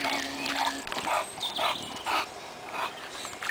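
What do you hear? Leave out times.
Bulldog snuffling with its nose down in the grass, among short rustles and clicks of the grass it pushes through.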